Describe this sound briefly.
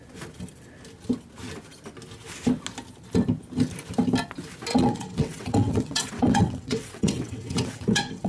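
Screwdriver scraping and clicking against metal inside an opened refrigerator compressor while its internal coil springs are worked loose.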